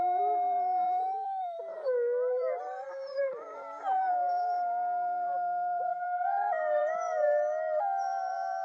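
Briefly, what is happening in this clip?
A pack of wolves howling in chorus: long held howls overlap, with other voices gliding up and down above and below them.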